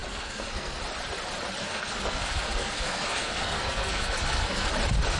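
Steady rushing outdoor noise, like surf or wind, fading in and slowly growing louder, with a few low rumbles near the end.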